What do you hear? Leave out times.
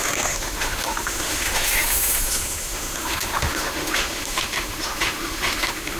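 Water lapping and trickling against a canoe hull.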